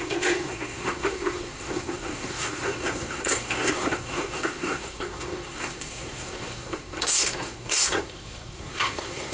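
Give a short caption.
Hand tools and metal parts clinking, tapping and scraping at irregular intervals as a motorcycle fuel tank is bolted down with washers and bolts onto its rubber mounts.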